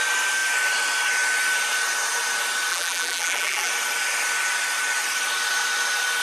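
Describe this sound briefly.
Handheld hair dryer blowing steadily on a wet dog's coat: an even rush of air with a constant high motor whine that drops slightly in pitch a few times.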